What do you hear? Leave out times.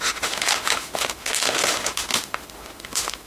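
Plastic and foil snack wrappers crinkling as they are handled, in several loud bursts with scattered small crackles between, as a small foil-lined potato-snack bag is torn open.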